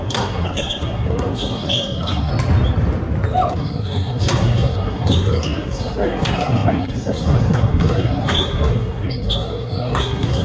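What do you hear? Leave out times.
Badminton doubles rally in a large echoing hall.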